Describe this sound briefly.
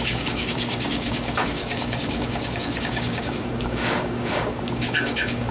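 A small hand tool scraping and rubbing over unfired greenware clay as a mug is cleaned up, in quick back-and-forth strokes.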